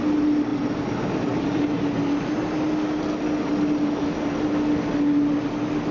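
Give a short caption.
Renault 103-54 tractor's diesel engine running steadily as it drives a Keenan Easi-feeder 115 paddle mixer wagon tumbling silage: a constant mechanical drone with a steady hum.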